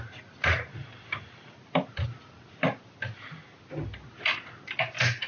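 A handful of sharp clicks and knocks, the loudest about half a second in, as a RAM stick (DIMM) is worked into its motherboard slot and handled against the metal chassis.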